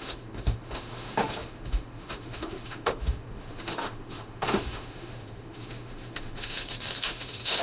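Trading card packs and a cardboard hobby box being handled: scattered light knocks and taps, with a stretch of crinkly wrapper rustling near the end.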